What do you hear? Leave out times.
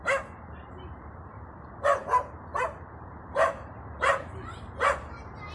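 A dog barking in short single barks, about thirteen in all.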